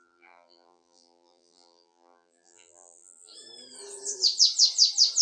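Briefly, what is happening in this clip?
A caged bananaquit (sibite) singing: two high, fast phrases, each a quick run of falling sweeps.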